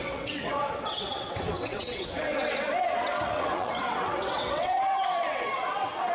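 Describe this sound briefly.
Live basketball play on a wooden gym floor: the ball bouncing as it is dribbled, with players and spectators calling out in the hall.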